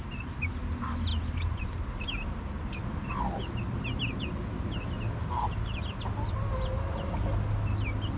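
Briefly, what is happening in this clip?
Chicks peeping throughout in many short, high chirps, with a few lower clucks from the mother hen. A steady low rumble lies underneath.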